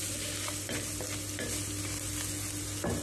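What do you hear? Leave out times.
Wooden spatula stirring and scraping chopped onion, garlic and ginger frying in oil in a pan, over a steady low sizzle.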